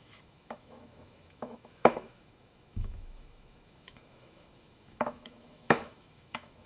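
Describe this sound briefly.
Large wooden knitting needles clicking and tapping against each other at irregular intervals while stitches are bound off.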